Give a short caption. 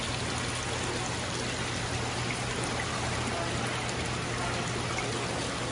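Steady trickle of water running through live seafood tanks over a low, even pump hum.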